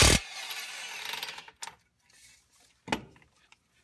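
Impact wrench hammering the 24 mm strut bracket bolt loose on a Ford Mustang's front suspension: a loud burst, then about a second and a half of rattling, and a second short burst about three seconds in.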